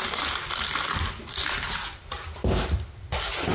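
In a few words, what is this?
packaging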